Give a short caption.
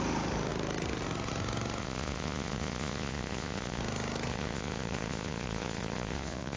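Small engine of a lifted Craftsman riding mower running steadily as it churns through deep snow.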